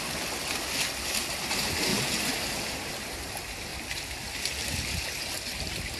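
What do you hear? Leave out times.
Choppy seawater sloshing and lapping in the shallows, with wind buffeting the microphone.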